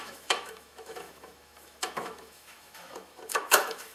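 Nut driver and bolts clicking and knocking as the bolts of a Briggs & Stratton recoil starter housing are fitted and snugged into the engine shroud. A handful of sharp metal clicks, with the loudest near the end.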